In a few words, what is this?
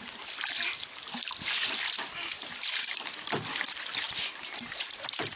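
kayak paddle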